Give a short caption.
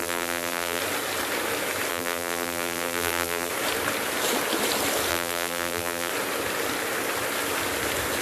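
Steady water-splashing noise of a pond aerator.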